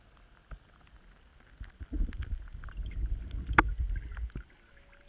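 A GoPro in its waterproof housing moving underwater, heard through the housing: a muffled low rumble and slosh of water from about one and a half seconds in. There is a sharp knock about three and a half seconds in and another near the end.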